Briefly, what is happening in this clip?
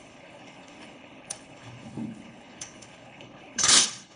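Hand tools and metal parts clicking, clinking and knocking lightly as the kick-start lever and linkage are fitted to a motorcycle's gearbox cover.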